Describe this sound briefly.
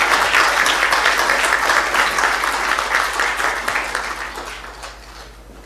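Audience applauding.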